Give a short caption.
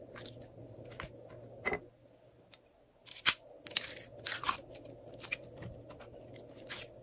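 Glossy slime being squished and folded by hand, giving irregular clusters of sticky clicks and crackling pops with quieter stretches between them.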